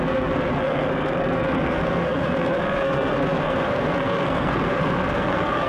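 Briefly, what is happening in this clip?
Metro train pulling away and speeding up through a tunnel.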